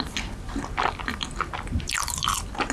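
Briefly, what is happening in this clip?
Close-miked chewing of Godiva dark chocolate cheesecake: wet mouth clicks and smacks at an irregular pace.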